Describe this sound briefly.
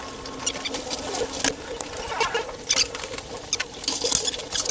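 Scattered light clicks and scratching in a budgie room, with a few faint budgie chirps, over a steady low hum.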